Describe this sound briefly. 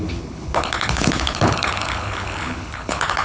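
A cat playing on a wooden floor: bursts of rapid rattling clicks, three runs of them.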